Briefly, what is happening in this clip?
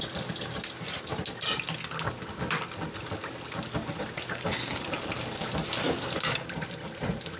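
Quench oil hissing and crackling with flames on its surface as red-hot tool-steel tappets are plunged in from the heat-treating furnace.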